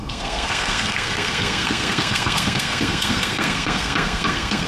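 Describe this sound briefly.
Badminton rally heard from the stands: a few sharp racket strikes on the shuttlecock.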